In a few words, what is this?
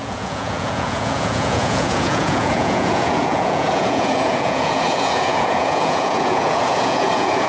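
train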